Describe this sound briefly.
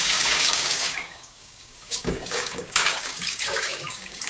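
Bath water being scooped up in a plastic cup and poured back into a shallow baby bath.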